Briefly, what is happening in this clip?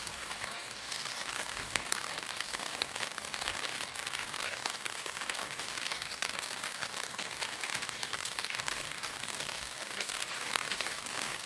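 Steady spring rain falling: an even hiss of rain on the ground and leaves, thick with tiny ticks of individual drops.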